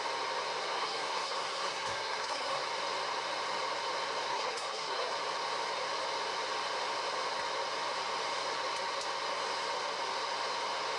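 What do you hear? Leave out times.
Vintage Wear-Ever Popcorn Pumper electric hot air corn popper running: its fan and heater give a steady rushing blow with a hum in it, and a few faint clicks come now and then.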